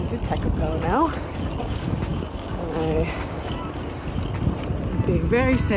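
Wind rumbling on the microphone of a camera held by a rider on a moving bicycle, with a few short vocal sounds from a woman, the last one near the end rising in pitch.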